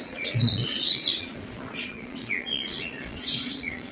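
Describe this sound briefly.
Several small birds chirping and twittering in quick, overlapping calls.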